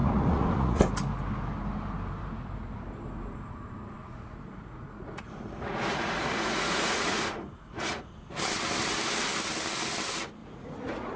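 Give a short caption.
Oxy-acetylene cutting torch.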